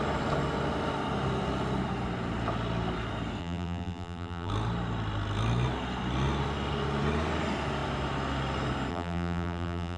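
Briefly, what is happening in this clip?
Kubota M6040SU tractor's four-cylinder diesel engine working under load as its front blade pushes mud through a flooded paddy, the engine note rising and falling as it revs up and eases back.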